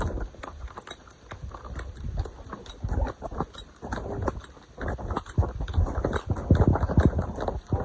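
Horse's hooves clopping at an uneven walking pace during a ride, with a louder cluster of knocks about six and a half seconds in.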